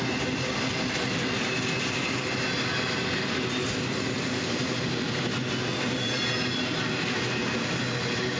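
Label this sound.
freight train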